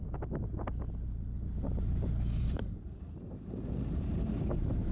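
Taxi boat's engine running with a steady low rumble, with wind buffeting the phone's microphone and a few short sharp clicks.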